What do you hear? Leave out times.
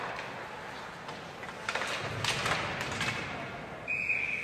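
Ice hockey game play: sharp knocks and clacks of sticks and puck over the murmur of the rink.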